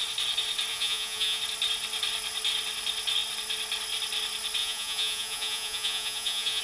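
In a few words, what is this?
record player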